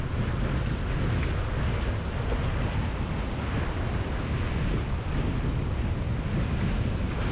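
Wind buffeting the microphone over a steady wash of surf.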